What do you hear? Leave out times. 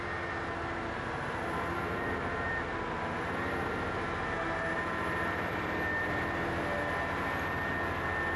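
Liebherr HS 8300 HD hybrid dragline running steadily while its upper structure swings, a continuous machine drone of engine and drives.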